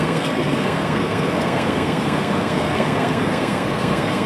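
Steady cabin noise inside an Airbus A380 on approach to landing: an even rush of engine and airflow noise with a faint steady high tone running through it.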